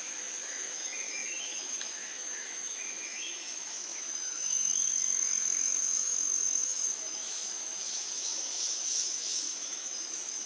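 Insects trilling steadily at a high pitch, a little louder for a couple of seconds mid-way, with faint short chirps scattered over the first half.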